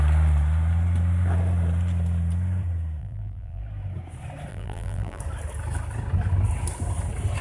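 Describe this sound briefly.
Engine of an off-road Land Cruiser-type 4x4 revving in repeated bursts as it climbs a steep dirt bank.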